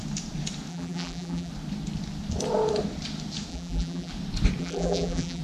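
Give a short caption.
Kittens eating wet cat food off a plate: a steady run of small wet smacking and licking clicks over a steady low purr.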